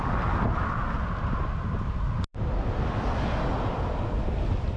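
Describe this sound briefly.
Wind buffeting the microphone of a camera on a moving bicycle, with motor traffic passing on the road.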